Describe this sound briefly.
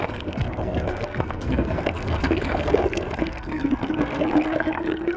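Seawater rushing and gurgling around an underwater camera, a steady wash with bubbling.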